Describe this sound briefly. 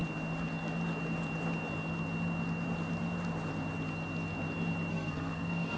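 Outboard motor of a small center-console boat running steadily at low speed, a low even hum, with a thin steady high whine alongside it.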